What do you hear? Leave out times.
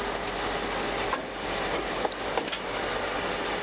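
Diesel-electric locomotives DC 4818 and DBR 1254 with a support carriage passing slowly close by.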